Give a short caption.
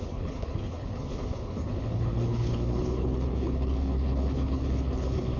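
Side-by-side UTV driving on a rough dirt trail: its engine running steadily under the rumble of tyres and chassis over the uneven ground.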